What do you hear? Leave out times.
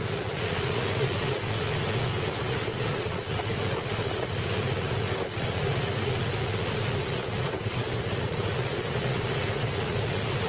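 Motorboat engine running hard at a steady pitch, with water rushing past the hull and wind noise over it.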